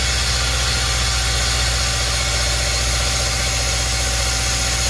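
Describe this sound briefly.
Mazak CNC mill-turn machine milling a hex with an end mill under flood coolant: steady spindle and cutting hum with a steady whine and coolant spray hiss.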